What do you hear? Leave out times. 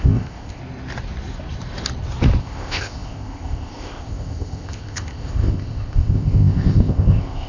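Close handling of a fishing rod and spinning reel aboard a kayak: scattered small clicks and knocks.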